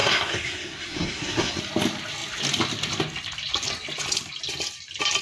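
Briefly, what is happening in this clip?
Boiled jackfruit seeds and their cooking water poured out of a pressure cooker into a perforated metal colander: water splashing and draining through.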